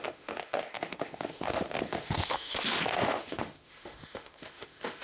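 Rapid, irregular clicks, taps and crackling from close handling, with a louder rustling stretch about three seconds in that drops away to fainter scattered clicks.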